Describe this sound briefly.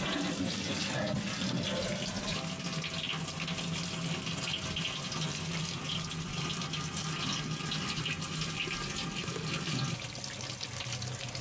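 Water running from an outdoor tap into a metal basin, splashing onto a sturgeon as it is washed and cleaned by hand.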